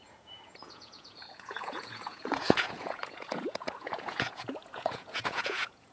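A hooked trout splashing at the water's surface as it is reeled in: a run of loud, irregular splashes lasting about four seconds that stops abruptly near the end.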